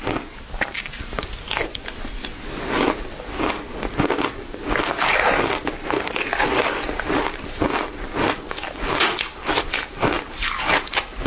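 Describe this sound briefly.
Shaved ice being bitten and chewed close to the microphone: dense, continuous crunching and crackling, bite after bite.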